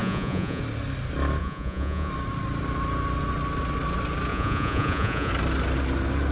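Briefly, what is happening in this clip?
Yamaha motorcycle engine pulling as the bike speeds up on a dirt road.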